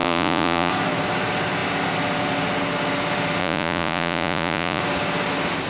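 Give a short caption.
SANY crawler excavator's diesel engine running under load, with a pitched hydraulic whine that shifts as the boom and bucket move.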